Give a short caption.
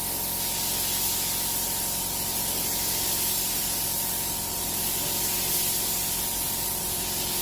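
HVLP spray gun spraying a coat of paint, a steady hiss of air and atomised paint.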